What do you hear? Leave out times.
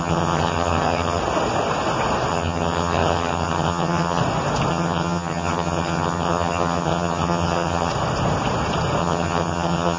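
Steady rain falling during a thunderstorm, with thunder rumbling under it.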